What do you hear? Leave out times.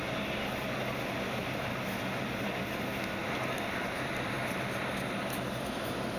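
Keihan electric train heard from inside the front car, running steadily: continuous wheel-and-rail noise over a low motor hum.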